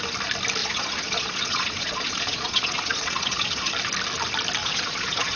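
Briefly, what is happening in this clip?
Pond fountain nozzle bubbling water up onto the surface, a steady splashing trickle.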